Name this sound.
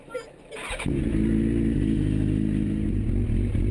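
motorcycle engine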